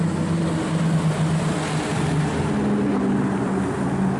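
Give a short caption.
Heavy diesel trucks driving past with steady engine and road noise.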